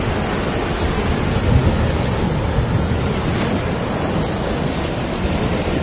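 Sea surf breaking and washing over the boulders of a rock sea wall: a steady rushing noise with no let-up.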